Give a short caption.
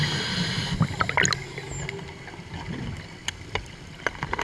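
Scuba diver breathing underwater through a regulator.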